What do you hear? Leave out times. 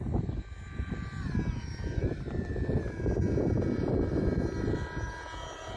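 Radio-controlled delta-wing model airplane's motor and pusher propeller whining.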